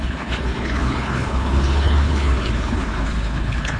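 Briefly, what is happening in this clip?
A road vehicle driving past.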